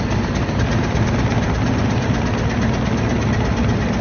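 1903 Cadillac's single-cylinder engine running with a steady, rapid beat, heard from on board the car.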